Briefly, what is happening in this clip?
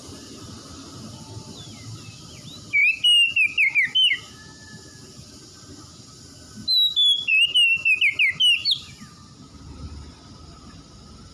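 Oriental magpie-robin singing.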